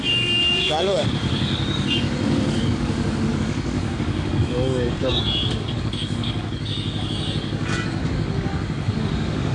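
Motorcycle engine idling steadily, a low even rumble, with short high tones coming and going over it.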